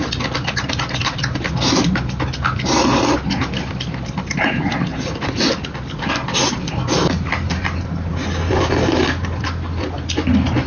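A person eating a meal: chewing, with scattered short clicks and brief noisy bursts.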